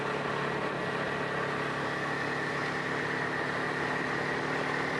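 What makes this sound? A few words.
snowmobile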